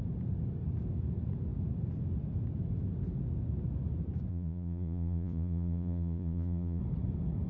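Steady low rumble of an Airbus A350-1000 in cruise, heard inside the passenger cabin: engine and airflow noise.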